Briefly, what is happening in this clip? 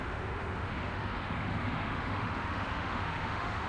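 Boeing 737-800's twin CFM56-7B turbofan engines at take-off power during the take-off roll: a loud, steady jet rumble with a rushing hiss.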